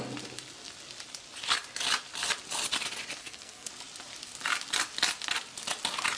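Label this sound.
frying food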